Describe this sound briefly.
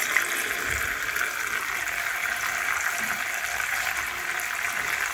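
Steady trickle of water falling from a small plastic-bottle fountain's spout into a glass bowl of water, the stream fed by a mini submersible pump.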